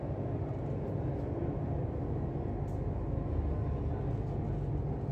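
Chennai Metro train running, heard from inside the passenger car: a steady, even rumble with a faint steady hum over it.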